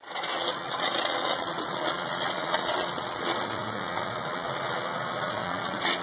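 Small quadcopter's electric motors and propellers whirring steadily while it hovers.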